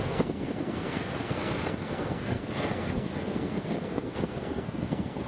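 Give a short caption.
Steady wind buffeting the microphone on a boat under way, with water rushing past beneath.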